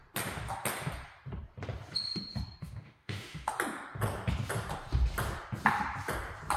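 Table tennis doubles rally: the ball clicks sharply off bats and table in quick alternation, roughly twice a second, with footsteps shuffling on the floor. A brief high squeak comes about two and a half seconds in.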